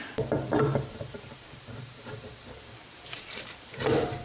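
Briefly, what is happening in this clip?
Mallet knocking the crankcase cover of a Honda GC160 engine down onto the block to seat it.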